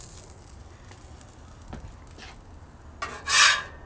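A steel spatula scraping across a flat-top griddle as it is slid under a sandwich: one scrape lasting about half a second near the end, over a faint low hum.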